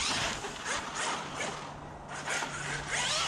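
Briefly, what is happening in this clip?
Losi Super Baja Rey 2.0 large-scale electric RC desert truck driven hard on a dirt track: the brushless motor whines, rising and falling with the throttle, over a constant crackle of tyres and dirt.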